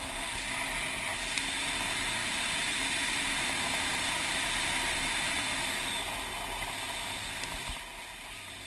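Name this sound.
motorcycle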